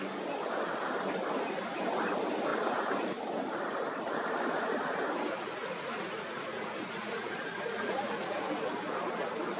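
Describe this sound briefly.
Steady rushing noise of choppy water and breaking waves, with no clear engine note.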